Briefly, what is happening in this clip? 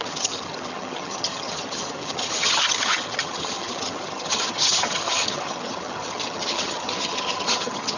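Kittens scampering and pouncing through dry leaves on concrete.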